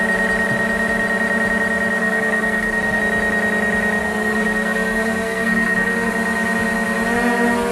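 DJI Mavic Air 2 quadcopter's four motors and propellers whining steadily as it lifts off and hovers, on a test flight with a newly replaced left front motor. About six and a half seconds in, the pitch begins to waver as the motors adjust.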